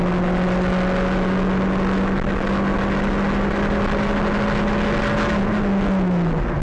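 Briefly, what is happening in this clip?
A race car's engine heard from inside the cabin, held at high revs on a hillclimb run.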